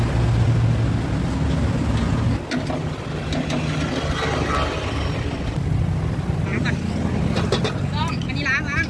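A steady low motor rumble, like an engine running nearby, with voices talking over it in the last couple of seconds.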